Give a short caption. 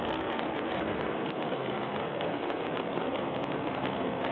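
Small engine running steadily under loud wind rush, in the manner of a paramotor in flight.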